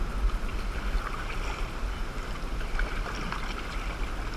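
Kayak paddle strokes dipping and splashing in river water, with water lapping at the bow and a steady low rumble of wind on the microphone.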